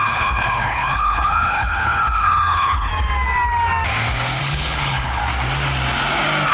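Several siren-like tones slide up and down for the first half. Then, after a sudden change, a ten-wheeler truck's diesel engine is revved hard through stacked chrome exhaust pipes, its pitch rising and falling, as the truck pulls away.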